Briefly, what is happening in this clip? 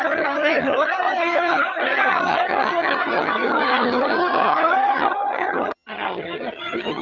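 Crowd of many people talking over one another.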